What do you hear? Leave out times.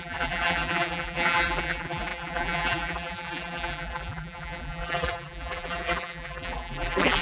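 Live freshwater snail shells clicking and clattering against each other, with the woven plastic tarp under them crinkling, as hands sift through a heap of snails.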